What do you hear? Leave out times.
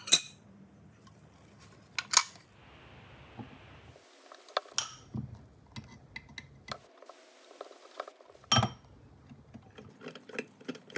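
Hands taking apart a mechanical coin bank: metal parts and a screwdriver clicking, clinking and knocking against the bank's metal base and the wooden tabletop.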